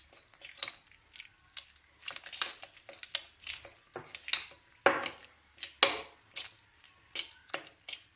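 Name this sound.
spoon and bowl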